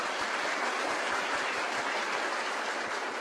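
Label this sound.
applause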